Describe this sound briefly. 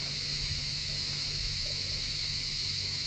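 Steady high-pitched buzzing chorus, typical of cicadas, unbroken throughout, over a low rumble of wind on the microphone.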